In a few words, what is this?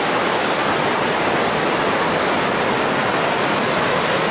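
wind and surf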